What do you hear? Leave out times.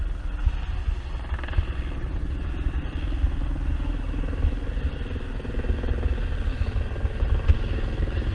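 Helicopter approaching with a load slung on a long line beneath it.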